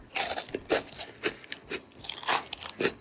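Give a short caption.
Close-miked eating: a person chewing and biting crisp food, with irregular sharp crunches and several louder bites standing out.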